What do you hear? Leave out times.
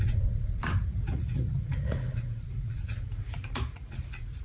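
Watercolour brush swirling and scrubbing wet paint in a metal palette well to mix more colour: a faint scratchy rubbing with a couple of light clicks.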